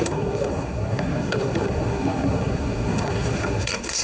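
A few scattered light clicks and scrapes of a screwdriver working at the plastic primer bulb housing of a Briggs & Stratton lawnmower engine, over a steady low background noise.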